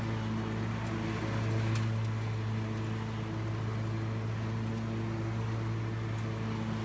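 Scag Tiger Cat zero-turn mower's engine running steadily under mowing load, heard from the operator's seat, briefly a little louder about two seconds in.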